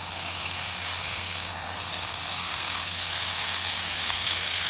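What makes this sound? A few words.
hose spray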